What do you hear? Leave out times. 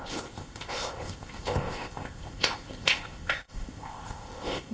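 Close-up wet chewing and biting of soft, broth-soaked food, with frequent short smacking mouth clicks throughout and the odd light clink of chopsticks or dishes.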